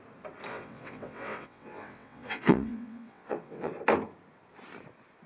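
Metal lathe chuck being handled and fitted onto a dividing head: scattered soft clicks and knocks, the loudest a metallic clunk with a brief ring just under three seconds in, then a few more knocks about a second later.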